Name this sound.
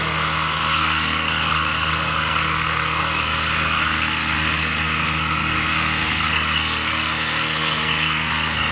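hedge trimmer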